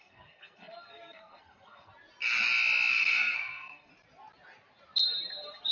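Gymnasium scoreboard horn sounding once for about a second and a half, the signal that ends a timeout in a basketball game. Near the end comes a sharp, short blast of a referee's whistle, with crowd chatter throughout.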